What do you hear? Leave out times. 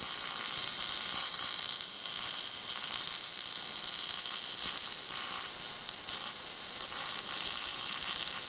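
Welding arc on the cracked aluminium case of a 1947 Harley-Davidson knucklehead engine: a steady electric buzz with hiss.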